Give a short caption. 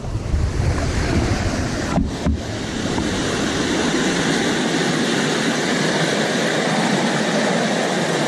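Steady rush of a mountain stream running over boulders and small cascades.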